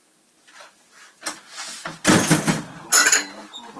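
Dishes clattering as they are handled: a few light knocks, then louder clatters about two and three seconds in.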